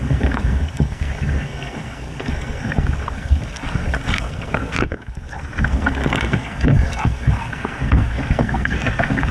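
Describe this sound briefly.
Kayak paddling: the paddle blades dipping and splashing.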